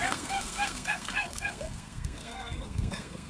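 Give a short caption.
A large flock of domestic pigeons flapping as they take off from and settle on a rooftop, in irregular rough surges. Late on, a man gives a quick run of loud, arching calls to the birds.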